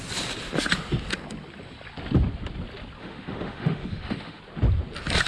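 Wind buffeting the microphone and choppy lake water slapping against a bass boat's hull, with heavy low thuds about two and a half seconds in and again near five seconds.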